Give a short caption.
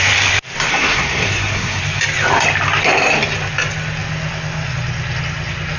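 A steel spatula stirring yam and potato pieces in a wok of curry that has just had water added, with a sizzling hiss and several short scrapes and clicks of the spatula against the pan. A steady low hum runs underneath.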